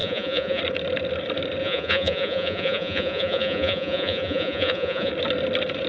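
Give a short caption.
Steady wind and road noise picked up by a camera mounted on a bicycle climbing at low speed, with a few faint ticks from bumps.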